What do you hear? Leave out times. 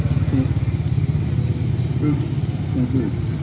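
Busy market street ambience: small motorcycle engines running and riding past, with people talking in the background.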